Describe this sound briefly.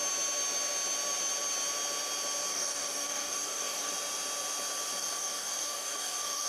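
Cordless drill running at a steady speed, cranking the milling machine's knee elevating screw to lower the knee and table. The drill gives an even, high whine throughout.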